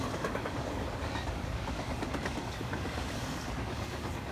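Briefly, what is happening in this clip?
Double-stack intermodal freight cars rolling past, a loud steady rumble of steel wheels on rail with clicks as the wheels cross rail joints.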